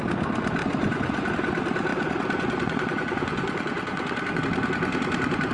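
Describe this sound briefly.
Kubota RT120 walking tractor's single-cylinder diesel engine chugging steadily under load as it hauls a trailer of rice sacks through mud.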